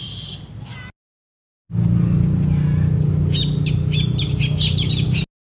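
Recorded calls of a barred rail played as a lure: a short call with high tones at the start that cuts off abruptly, then, over a low steady hum, a fast run of about eight sharp repeated notes that stops suddenly.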